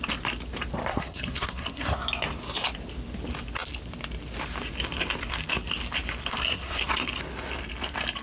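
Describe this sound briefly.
Close-miked chewing and slurping of spicy sundae gukbap (blood-sausage and pork soup with rice) eaten by the spoonful: a dense run of small wet mouth clicks. A low steady hum from wind and rain runs underneath.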